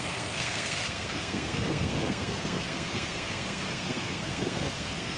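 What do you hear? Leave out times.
Heavy monsoon rain pouring steadily onto the ground.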